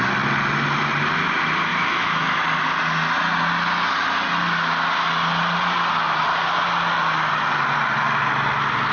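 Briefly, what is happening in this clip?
Several Allison V12 aircraft engines of a free-class pulling tractor running at full throttle through a pull, a steady loud engine note that climbs slightly in pitch.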